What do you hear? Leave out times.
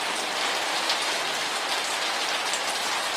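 Steady rain falling, heard from under a porch roof as a continuous even hiss.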